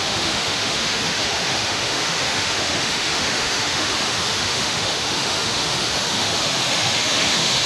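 Rushing water of a fast, rocky stream and waterfall, a steady roar of white water that grows a little louder near the end.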